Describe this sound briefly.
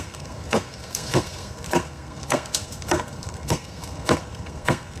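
A short-handled blade chopping a thin sapling log.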